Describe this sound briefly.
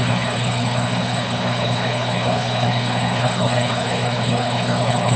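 Flashforge Guider 2 3D printer's Z-axis stepper motor driving the build plate during the bed-levelling routine: a steady, even-pitched hum with a high whine.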